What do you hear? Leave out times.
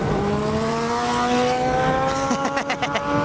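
Motorcycle engine heard from on board at road speed, with wind rushing over the microphone.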